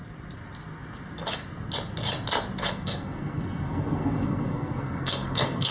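Yorkshire terrier's claws clicking on a glazed ceramic tile floor as the dog moves about: a quick run of about six sharp clicks starting about a second in, and another run of about five near the end. A low steady hum sits underneath in the second half.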